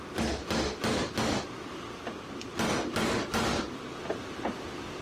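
Hammer blows on a steel seal-driver tool, driving the rear grease seal into a 1974 MGB GT front brake hub to seat it flush: four blows in quick succession, a short pause, then three more, each ringing briefly.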